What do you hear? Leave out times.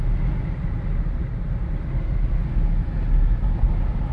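Wind rushing in through the open windows of a moving Jeep Wrangler, a steady deep rumble with road noise underneath.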